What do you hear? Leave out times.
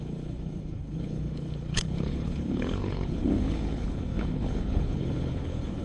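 Suzuki RM-Z 450's single-cylinder four-stroke engine running on board while riding a rough dirt trail, its note rising and falling with the throttle. A few sharp clicks and knocks cut through.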